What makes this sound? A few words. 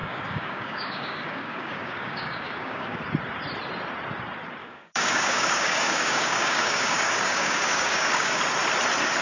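river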